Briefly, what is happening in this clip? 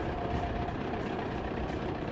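Heavy diesel trailer truck's engine idling steadily, heard close beside the cab.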